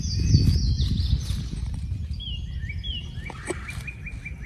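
Songbirds singing in woodland: a quick run of high falling notes, then two short downward notes and a fast trill of repeated notes near the end. A low rumble sits under the first second or so.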